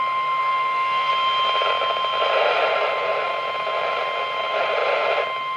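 Emergency alert attention tone: a single steady high tone, the 1050 Hz NOAA Weather Radio warning alarm that heralds a tornado warning, cutting off just before the end. A rough, noisy layer swells beneath it for a few seconds in the middle.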